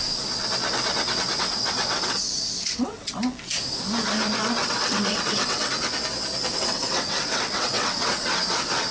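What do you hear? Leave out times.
Handheld torch flame hissing steadily as it is passed over wet acrylic pour paint to pop surface bubbles. It runs in two stretches.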